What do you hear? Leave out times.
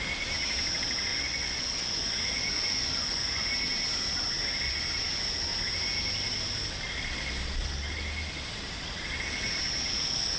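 Dusk insect chorus.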